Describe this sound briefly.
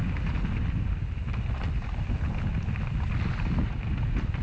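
Wind buffeting the microphone of a mountain-bike rider's camera, with the tyres crunching and rattling over a loose gravel trail during a fast descent.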